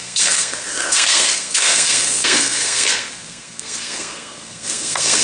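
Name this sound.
footsteps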